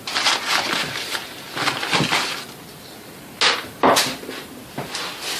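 Small metal mixer parts and tools being handled on a workbench: soft shuffling and clinking, then two sharp knocks about half a second apart a little past the middle as parts are set down.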